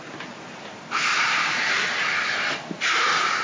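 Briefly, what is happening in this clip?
Slip solution spraying from a pressurized spray gun onto wet paint protection film in a series of bursts.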